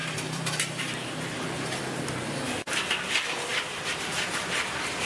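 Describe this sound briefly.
Food-stall kitchen clatter: repeated sharp knocks of utensils over a steady background din.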